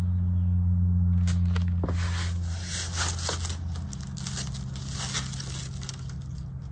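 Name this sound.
paper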